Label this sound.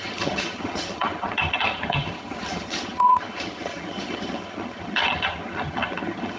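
censor bleep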